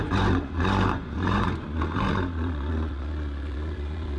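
Mercedes A45 AMG's turbocharged four-cylinder with a decatted, straight-piped Remus exhaust, blipped in a quick series of about five revs, then settling back to a steady idle for the last couple of seconds.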